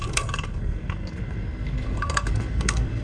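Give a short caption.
Wind rumbling over the microphone, with many scattered sharp clinks, some ringing briefly, coming irregularly through the whole stretch.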